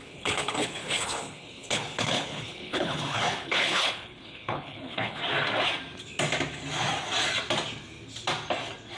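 A metal pole stirring soapy water in a plastic basin: irregular knocks and clatters as it strikes the basin, with splashing between them.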